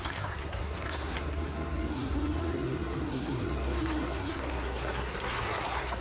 尖鹿里, Shimen District - Water sound
Traffic Sound, Water sound
Zoom H4n